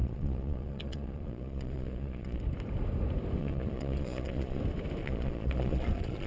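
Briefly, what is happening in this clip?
Mountain bike riding down a dry dirt singletrack, heard from a helmet camera.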